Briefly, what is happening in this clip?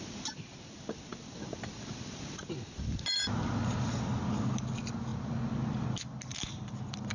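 Metal clinking and rattling of a four-way lug wrench and steel wheel lug nuts, with scattered clicks and knocks.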